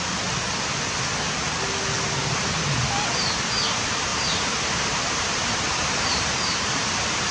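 Steady rushing sound of running water, even and unbroken, with a few faint short high chirps over it in the middle and near the end.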